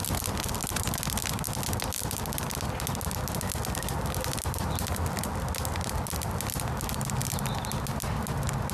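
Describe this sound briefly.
Dry rat-tail fescue straw burning, crackling and popping.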